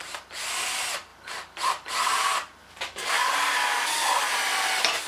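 Cordless drill driving a 1¼-inch hole saw into a wood block, cutting out a round wooden plug. It runs in several short spurts, then one longer run of about two seconds that stops just before the end.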